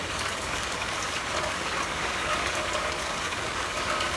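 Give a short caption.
Steady rain falling, with scattered sharp drip ticks.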